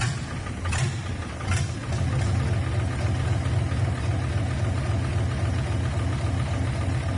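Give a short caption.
10PD1 bus diesel engine running at a steady idle on a test stand.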